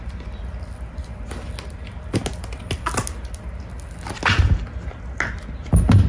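A cured epoxy resin casting being demolded from a silicone mold and handled: scattered small clicks and rustles, a sharp knock just after halfway, and two heavier thumps close together near the end.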